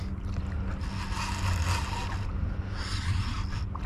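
Wind and water noise on an open-water fishing outing, a rushing hiss that swells twice, over a steady low hum.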